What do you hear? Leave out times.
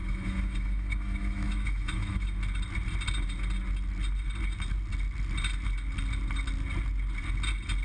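Dirt-track race car's engine running hard in the stripped cockpit, its note rising and falling with the throttle at a steady high level.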